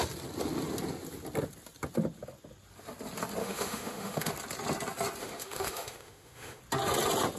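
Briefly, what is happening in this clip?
Dry ears of corn rattling and clattering as they are shoveled by hand off a wagon bed into a sack, with a few louder rushes as each scoopful goes in.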